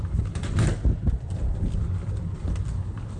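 Low rumbling handling noise from a phone microphone as the phone is carried while walking, with a louder burst of noise about half a second in.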